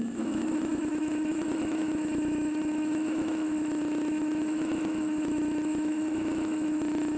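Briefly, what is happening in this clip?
Metal lathe turning a large metal workpiece on a live centre while the tool takes a cut.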